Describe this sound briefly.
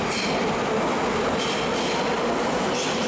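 Nagoya Municipal Subway Higashiyama Line trains in an underground station.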